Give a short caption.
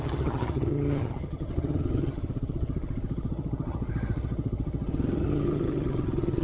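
Dirt bike engine running at low revs through the whole stretch.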